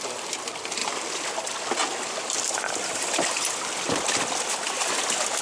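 Scattered knocks and clicks of hard plastic on a jet ski as its storage compartment is searched, with one sharper knock about four seconds in, over a steady hiss.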